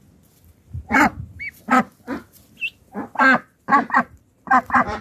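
Young Indian Runner ducks calling: a string of short, loud calls, some single and some in quick pairs, starting about half a second in.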